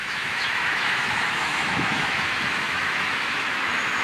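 Steady outdoor street ambience, an even hiss of road traffic that swells in over the first second and then holds.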